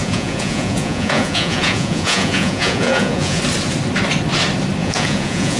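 Hard plastic desk-phone parts handled on a wooden tabletop: a few scattered light clicks and knocks as the phone base is turned over and a small plastic connecting sheet is picked up, over a steady low hum.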